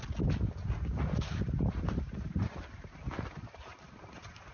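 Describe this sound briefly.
Hooves of several blanketed horses running through snow.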